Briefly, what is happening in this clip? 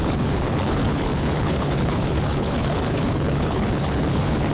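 Onboard sound of a Starmax P-51 Mustang RC model plane in flight: its motor and propeller running steadily with wind rushing over the mounted camera's microphone, very loud and distorted. The low hum shifts in pitch now and then as the throttle changes.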